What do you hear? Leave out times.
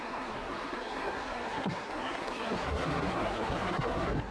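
River water rushing over rocks in a riffle around a drifting kayak, heard as a steady wash.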